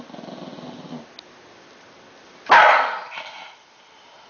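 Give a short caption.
Small dog growling at shoes it is guarding: a low growl.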